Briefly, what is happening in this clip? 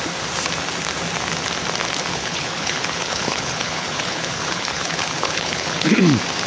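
Steady rain falling.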